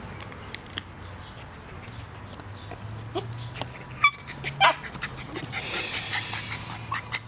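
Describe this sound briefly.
Miniature pinscher gnawing a wooden stick.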